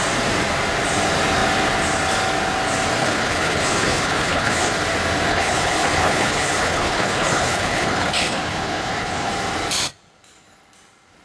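Automatic fish-type mask making machine running: a steady mechanical din with a faint held tone and a regular short hissing tick about once a second. It cuts off abruptly about nine and a half seconds in.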